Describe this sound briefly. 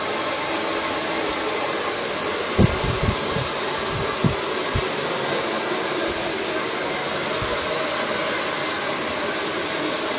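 Handheld hair dryer blowing steadily as a stylist dries freshly cut hair.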